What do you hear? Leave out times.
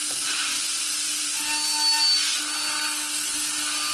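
High-speed CNC spindle turning an OSG AERO-O-ETS end mill at 18,000 rpm while finish-milling A7075 aluminium: a steady hum and hiss.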